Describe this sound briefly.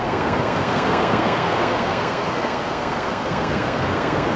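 Small waves breaking and washing onto a sandy beach.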